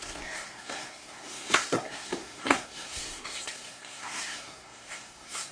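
A baby playing with a tissue box: scattered short rustles and knocks of tissues and cardboard box against a foam play mat, the sharpest about one and a half and two and a half seconds in, with small breathy baby noises between.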